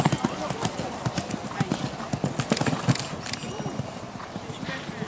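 Hoofbeats of a horse cantering over a sand arena surface, coming down off a fence and carrying on around the course. The thudding is loudest in the first half and eases later on.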